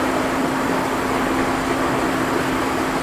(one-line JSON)
{"title": "Levee Gatewell, Valley Park, Missouri, USA - Levee Gatewell", "date": "2020-08-27 18:35:00", "description": "Meramec Levee Gatewell. A cocktail of sound - rushing water, concrete plant hum, katydids, reflected highway traffic. The gatewell is like a cocktail shaker. Recording device microphones aimed at its strainer.", "latitude": "38.55", "longitude": "-90.48", "altitude": "133", "timezone": "America/Chicago"}